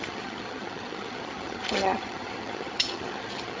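Metal spoons clicking lightly as cookie dough is scraped and dropped onto a parchment-lined baking sheet, with one sharp click about three seconds in, over quiet kitchen room tone.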